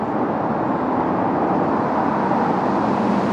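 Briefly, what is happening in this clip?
Steady background road-traffic noise, an even, continuous rumble of passing vehicles with no bird calls.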